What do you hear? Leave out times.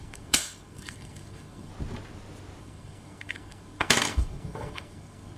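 Small metal clicks, taps and knocks from a hex key and parts being worked on a Hi-Capa 3.8 airsoft pistol and set against a wooden table, at irregular intervals.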